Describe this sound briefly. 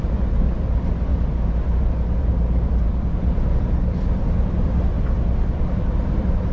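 Scania S500 truck on the move, its 13-litre straight-six diesel and road noise making a steady low drone.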